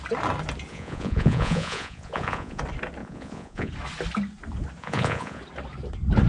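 Water sloshing against the hull of a becalmed steel sailboat in irregular surges every second or two, with knocks and creaks from the boat. The surges are loudest near the end.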